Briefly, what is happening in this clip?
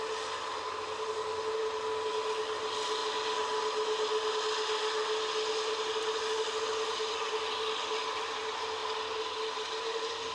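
Airbus A380's four jet engines running at low taxi power: a steady whine with two held tones over a jet hiss.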